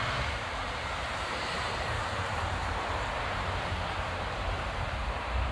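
Steady road traffic: an even hiss of passing vehicles with a low, uneven rumble underneath.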